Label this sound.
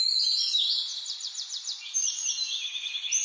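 songbird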